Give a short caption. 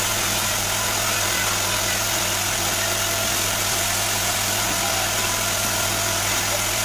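Wood lathe running steadily, its electric motor giving a low, even hum as the workpiece spins.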